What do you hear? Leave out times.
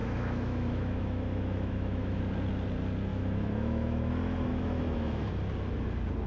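ATV engine running as the quad is ridden, its note rising and falling.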